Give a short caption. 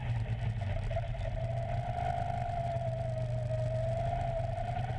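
Go-kart running flat out, heard from a camera mounted on the kart: a whine rises and falls in pitch with speed through the corners over a steady low rumble.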